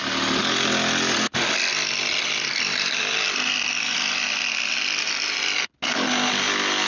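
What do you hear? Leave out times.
DeWalt XR cordless jigsaw running steadily as its blade cuts a curve through particleboard.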